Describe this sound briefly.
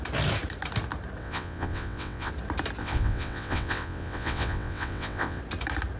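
Split logs burning in a woodstove, crackling faintly with irregular small ticks and pops and a handful of louder snaps.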